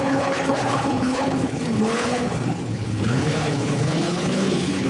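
Six-cylinder demolition derby car engines revving hard, the pitch climbing, holding and dropping back several times as the cars push and ram each other.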